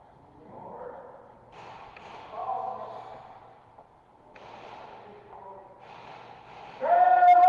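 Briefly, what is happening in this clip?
Airsoft guns firing indoors.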